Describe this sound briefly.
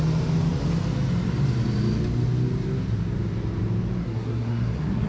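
Street traffic: a car drives past, its engine rising in pitch as it accelerates.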